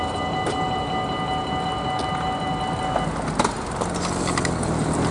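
Level-crossing warning bell ringing steadily while the barrier arms rise, stopping about three seconds in; a sharp knock follows soon after, then road traffic noise builds near the end.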